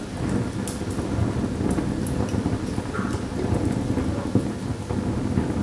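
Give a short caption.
Split logs burning in an open brick fireplace: a steady low rush of flame with scattered crackles and a few sharp pops from the wood.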